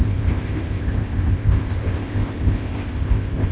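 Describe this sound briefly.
Freight train of tank cars rolling past: a steady low rumble with the wheels clicking over the rails.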